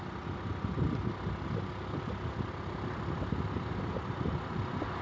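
Low, uneven rumble of wind buffeting the microphone mixed with road noise while moving along a street.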